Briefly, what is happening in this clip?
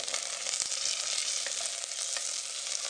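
Chopped onion and bell pepper sizzling in hot olive oil in a stainless steel saucepan, stirred with a wooden spoon.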